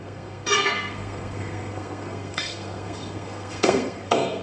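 Butcher's metal blades knocking on a wooden chopping block while mutton leg is cut: a sharp strike with a brief metallic ring, a lighter knock, then two heavy knocks close together near the end.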